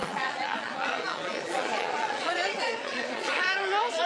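Many people talking at once in excited, overlapping chatter.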